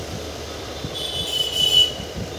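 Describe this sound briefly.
Passenger express train running: a steady rumble of wheels on the rails.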